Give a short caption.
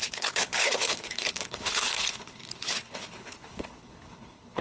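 Wrappers of 2023 Panini Illusions football card packs being torn open and crinkled by hand, in irregular bursts with a couple of short pauses.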